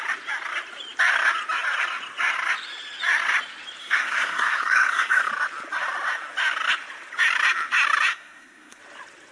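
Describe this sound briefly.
Hyacinth macaw squawking over and over.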